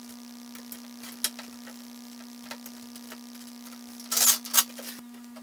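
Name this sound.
cordless drill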